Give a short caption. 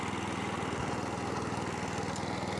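Qualcast 14S petrol cylinder lawn mower running at working revs, with the self-propelled drive and the cutting cylinder engaged.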